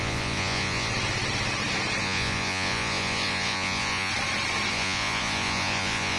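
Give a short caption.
Large sawmill band saw running steadily as its blade cuts lengthwise through a long timber beam, with a constant machine hum underneath.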